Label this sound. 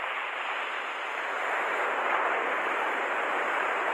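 surf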